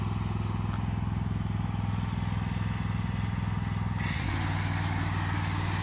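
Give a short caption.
Gas pressure washer engine running steadily. A foam cannon's spray hisses in four stretches as the trigger is squeezed.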